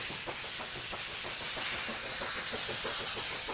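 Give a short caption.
Black River and Western No. 60 steam locomotive passing close by with a freight train: a quick, even run of exhaust chuffs over a constant hiss of steam venting from the cylinder cocks.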